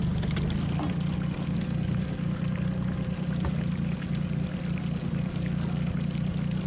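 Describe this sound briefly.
Yamaha 40 hp outboard motor running steadily at trolling speed, a constant low drone, with water rushing past the boat.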